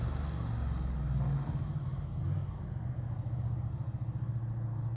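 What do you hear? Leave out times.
Ducati Panigale sport motorcycle engine approaching.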